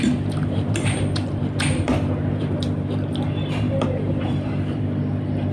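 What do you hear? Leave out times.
Metal fork clicking and scraping on a plate while noodles are eaten, with short sharp clicks throughout.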